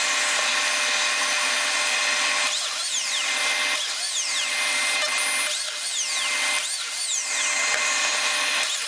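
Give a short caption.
Ryobi JM83K corded biscuit joiner running with a steady high whine, its blade plunged again and again into the edges of 3/4-inch red oak boards to cut biscuit slots.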